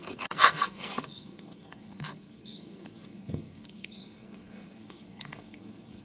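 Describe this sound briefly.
Kitchen knife cutting raw liver on a plastic cutting board.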